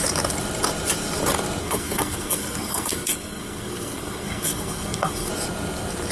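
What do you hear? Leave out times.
Scissors snipping excess fabric off a foam ball.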